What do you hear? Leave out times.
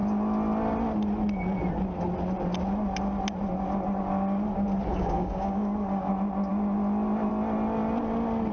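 Peugeot 205 Rallye's four-cylinder engine at high revs, heard from inside the rally car's cabin at stage pace; the engine note dips and climbs again several times as the car lifts and changes gear, with scattered sharp ticks.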